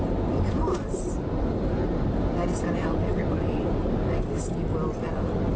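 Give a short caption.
Steady low rumble of a car's engine and tyres heard inside the cabin while driving.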